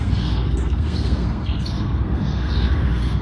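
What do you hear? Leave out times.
Small birds chirping again and again over a steady low rumble of outdoor background noise.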